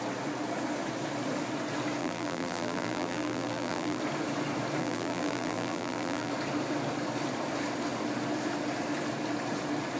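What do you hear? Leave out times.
1965 Lady Kenmore Roto-Rack dishwasher running its wash: water spraying hard against the racks and the door window over the steady hum of the wash pump motor.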